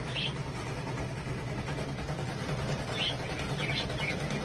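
A few short high chirps from a white-bellied caique: one about half a second in, then several near the end. Under them runs a steady low rumbling hum.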